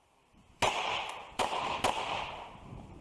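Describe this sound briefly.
Semi-automatic pistol fired in quick pairs and short strings of shots.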